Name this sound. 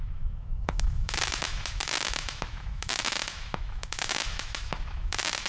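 firework cake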